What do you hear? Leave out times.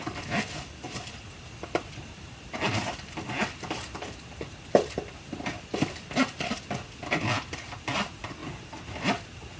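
A spatula scraping rice out of a bowl into a cooking pot: irregular scrapes, clicks and soft patter of grains, with a few sharper taps on the bowl or pot rim.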